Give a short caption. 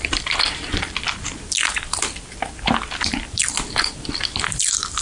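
Close-miked ASMR eating: chewing bites of chocolate cake with many short, irregular mouth clicks.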